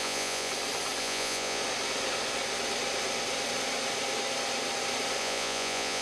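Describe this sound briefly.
Rikon benchtop belt sander switched on.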